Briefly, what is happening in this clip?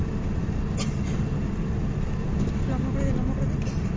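Steady engine and road noise inside a moving bus.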